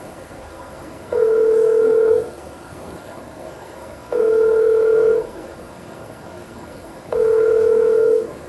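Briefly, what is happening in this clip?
Outgoing-call ringback tone from a smartphone on speaker.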